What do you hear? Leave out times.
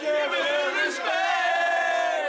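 A group of men singing loudly together without accompaniment.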